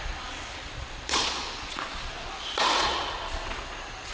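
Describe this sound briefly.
Tennis racket hitting the ball in a rally.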